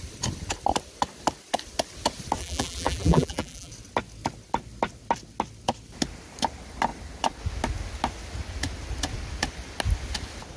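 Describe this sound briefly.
Wooden pestle pounding chillies and salt in a wooden mortar.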